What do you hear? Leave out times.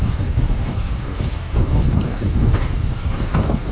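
Wind rumbling on the microphone aboard an open boat at sea, a steady low buffeting.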